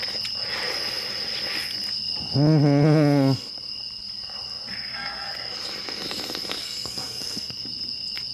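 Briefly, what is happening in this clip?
Night insects chirping in a steady high drone.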